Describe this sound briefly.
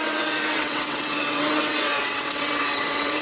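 Woodworking power tools, a table saw and a thickness planer, running as eastern red cedar boards are cut and planed to width and thickness. The sound is a steady motor hum whose pitch changes abruptly several times as one tool or cut gives way to the next.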